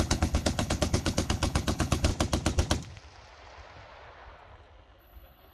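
Vickers .303 water-cooled machine-gun fire: a long sustained burst at an even rate of about eight shots a second. It cuts off abruptly about two and a half seconds in, and the report echoes away over the range for the next two seconds.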